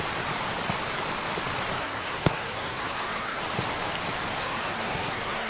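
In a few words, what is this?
running water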